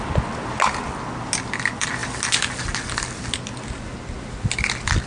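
Aerosol spray-paint can being handled before spraying: one sharp, loud click about half a second in, then irregular clicks and rattles, twice.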